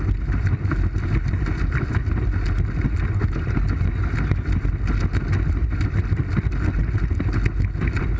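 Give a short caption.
Steady, loud, muffled rumble and hiss of wind and water on a GoPro Hero3's microphone inside its waterproof housing, as a pedal boat moves along the water.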